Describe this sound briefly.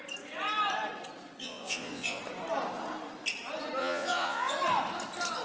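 Basketball game sounds in a gymnasium: a ball bouncing on the hardwood court.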